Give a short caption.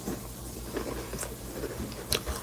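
A person chewing and crunching dry cereal close to the microphone, in irregular bursts with a few sharp clicks.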